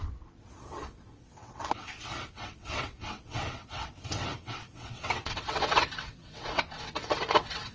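A block of cheese grated on a stainless-steel box grater: a run of rasping strokes, sparse at first, then about three a second and louder from about one and a half seconds in, stopping abruptly near the end.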